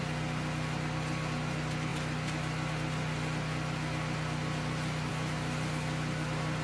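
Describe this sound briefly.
A cast-iron Kohler K341 single-cylinder engine on an Allis Chalmers 416 garden tractor runs with a steady drone, driving a composter attachment that shreds hand-fed dry leaves.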